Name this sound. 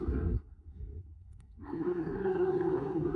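camel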